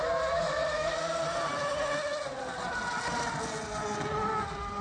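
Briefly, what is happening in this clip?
Ferrari Formula 1 cars passing at speed on the track.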